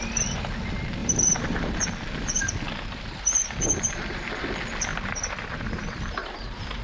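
Mountain bike rolling fast along a gravel trail: wind rumbling over the camera microphone, tyres crunching on the loose surface and the bike rattling over bumps.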